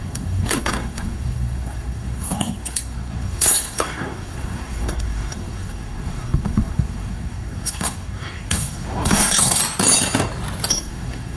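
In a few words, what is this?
metal parts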